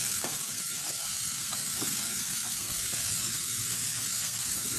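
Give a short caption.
Chopped onion, ginger and green chillies sizzling steadily in hot coconut oil in a pan as they are stirred with a spatula to sauté them.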